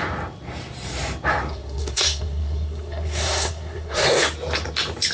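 Close-up eating sounds of rice and pasta with stew eaten by hand: soft mouth and finger noises, a sharp smack about two seconds in, and a louder mouth sound just after four seconds as a handful goes into the mouth. A faint low hum lies underneath.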